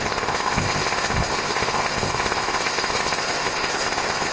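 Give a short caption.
Audi 3.0 TFSI supercharged V6 running cold with a knocking rattle from the top of the engine, which the owner takes for the upper driver's side cam chain tensioner.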